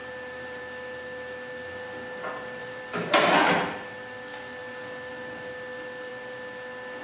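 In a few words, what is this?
knocks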